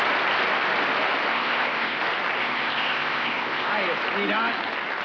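Studio audience applauding steadily, easing off near the end, with a few voices heard in the crowd about four seconds in.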